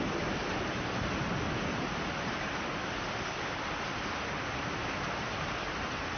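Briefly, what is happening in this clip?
Steady rain falling.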